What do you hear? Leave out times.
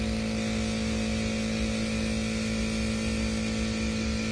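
Air compressor running steadily with a constant hum, under the hiss of a gravity-feed paint spray gun spraying single-stage paint.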